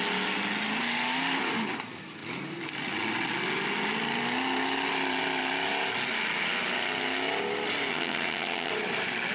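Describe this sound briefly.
Several demolition-derby cars' engines revving up and down, their pitches rising and falling and overlapping, over a steady noisy background.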